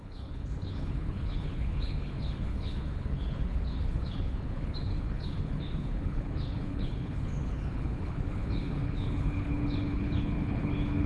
MRT train
Binaural recordings
Sony PCM D100+ Soundman OKM II
Taipei City, Taiwan